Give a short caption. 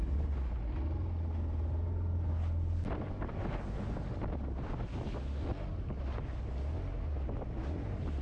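Small outboard motor running under way with a steady low drone, mixed with wind buffeting the microphone and waves splashing against the fibreglass hull.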